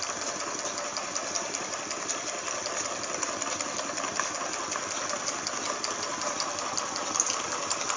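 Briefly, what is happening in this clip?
Model Stirling engine with a vertical crankshaft and horizontal flywheel running steadily: a rapid, even mechanical chatter from its piston, linkage and flywheel, with a few louder clicks.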